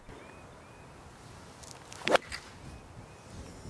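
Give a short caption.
A pitching wedge striking a golf ball out of a fairway bunker's sand.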